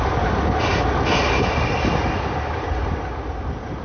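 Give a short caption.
Class 47 diesel-electric locomotive 47449, its Sulzer twelve-cylinder engine running with a steady drone over a deep rumble.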